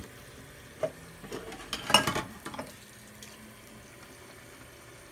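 Dishes being hand-washed in a stainless steel kitchen sink: water from the tap, splashing, and a few sudden clatters, the loudest about two seconds in, settling into a faint steady hiss of running water.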